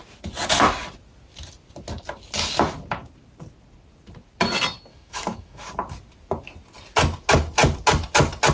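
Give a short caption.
Kitchen knife chopping a red onion finely on a cutting board.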